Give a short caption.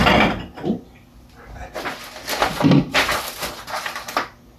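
Kitchen counter handling sounds while bread dough is being made.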